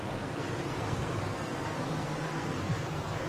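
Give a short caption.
Waterfall and cascade pouring into a rock pool: a steady, even rushing of water with a low rumble underneath.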